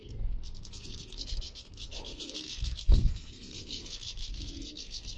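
A feeding flock of finches, mostly European goldfinches with siskins and greenfinches, twittering continuously in a dense, high chatter. A single low thump sounds a little after two and a half seconds in.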